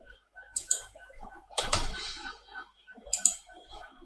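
Computer keyboard keystrokes and clicks while a spreadsheet formula is edited: a few separate short clusters of taps, one slightly longer run about two seconds in.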